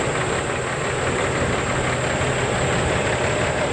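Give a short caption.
Heavy diesel truck engine idling steadily, a constant low drone with a broad rushing noise over it.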